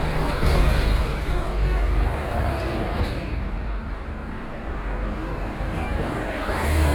Wai'ao Station, Taiwan - outside the station
Standing on a small square outside the station, In front of the traffic noise, The distant sound of the waves, Binaural recordings, Zoom H4n+ Soundman OKM II